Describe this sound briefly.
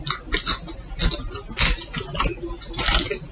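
Close-up eating sounds: irregular sharp mouth clicks from chewing pizza.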